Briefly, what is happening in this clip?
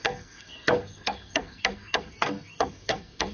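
Hatchet chopping and shaping wooden boat planks by hand.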